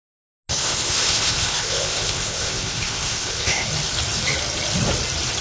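Marinated chicken pieces sizzling as they fry in hot oil in a pan: a steady hiss with a few faint crackles, starting suddenly about a second in.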